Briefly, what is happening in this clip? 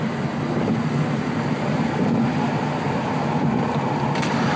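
Steady road noise of a car being driven, a low tyre and engine rumble.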